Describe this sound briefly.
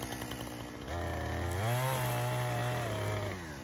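Gas chainsaw cutting through a felled log at full throttle, its engine pitch sagging and recovering again and again as the chain bites into the wood.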